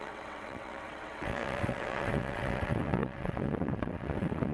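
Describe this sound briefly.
Heavy military vehicle's engine running steadily.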